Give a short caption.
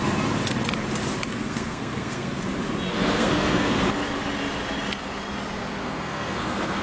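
Indistinct voices in the background over steady road-traffic noise.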